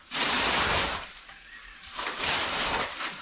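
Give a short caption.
Rustling and swishing as a large heavy cloth is handled and spread over a pile, with scuffing steps on a rubble-strewn dirt floor.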